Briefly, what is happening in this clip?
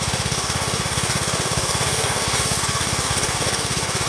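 John Deere LA125 riding lawn mower's engine running steadily at idle.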